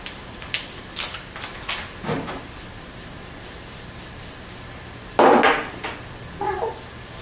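Scattered clicks and light knocks of hard costume claws tapping and scraping on a wooden tabletop as a spotted cat is pawed and wrestled, with one much louder sudden noise about five seconds in.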